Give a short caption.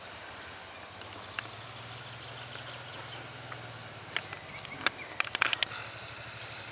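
Honda XRV650 Africa Twin's V-twin engine running out of sight behind a rise in the trail as the bike approaches, a faint low drone.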